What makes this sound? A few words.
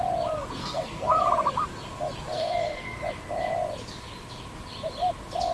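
dove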